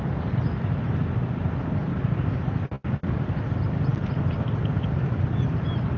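Steady low rumbling background noise that cuts out briefly about two and a half seconds in. Near the end a bird calls a run of short, high notes that step down in pitch.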